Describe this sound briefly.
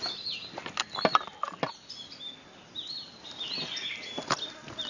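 A hand kneads and squeezes wet spice masala on a steel plate, giving soft wet squelches and pats.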